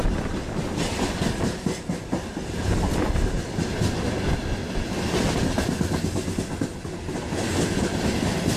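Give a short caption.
Freight wagons (covered hopper cars and boxcars) rolling past at speed close by: a steady rumble of wheels on rails with a continual clatter of wheel clicks.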